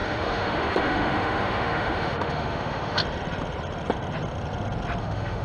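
Tennis ball struck by racquets during a rally: a sharp pop about half a second in and another about three and a half seconds in, with a softer one just before it, over steady outdoor background noise.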